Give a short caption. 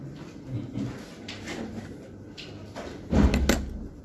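Light handling clicks of a stainless-steel link watch bracelet being moved on a workbench.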